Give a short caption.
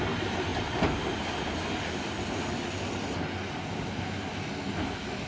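Vintage Glasgow electric tramcars running on street track, the wheels rumbling and clattering over the rails.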